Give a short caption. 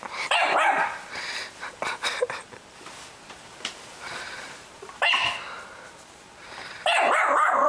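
Norfolk Terrier puppy barking in repeated bouts.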